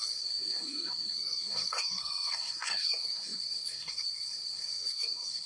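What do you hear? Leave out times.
Steady high-pitched insect chorus, typical of crickets.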